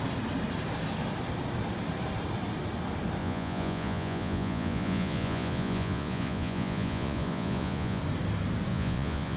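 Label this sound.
freight train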